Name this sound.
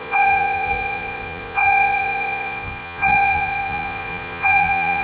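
level crossing bell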